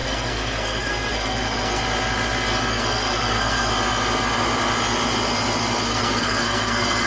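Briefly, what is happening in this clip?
Outdoor air-conditioning condensing units running: a steady mechanical hum with several constant motor tones.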